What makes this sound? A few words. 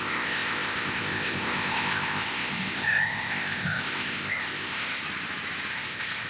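puppy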